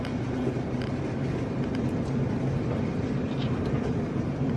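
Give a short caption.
Steady low rumble and hum of grocery-store background noise, with a few faint clicks.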